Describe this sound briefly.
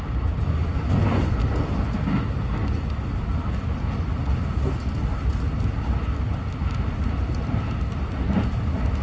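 Inside a JR Shinkaisoku electric train running on the line, with a steady low rumble of wheels on rail.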